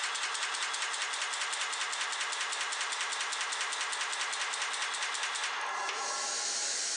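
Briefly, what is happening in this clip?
1880 Allen portable pneumatic riveter heading a red-hot 3/4-inch rivet. The hiss of compressed air comes first.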